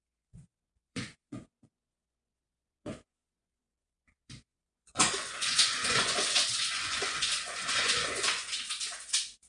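Water running from a tap for about four seconds, starting about halfway through and stopping fairly suddenly, after a few short knocks.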